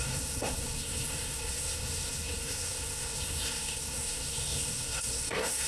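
Chopped onions frying in hot oil in a kadai, a steady sizzle. A few sharp knocks of the metal spatula against the pan come about half a second in and twice near the end, the loudest near the end.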